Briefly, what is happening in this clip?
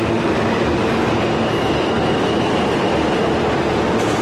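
A New York City subway Q train pulling into an underground station and running along the platform: a loud, steady rumble of wheels and motors on the rails.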